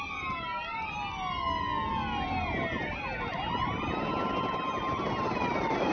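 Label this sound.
siren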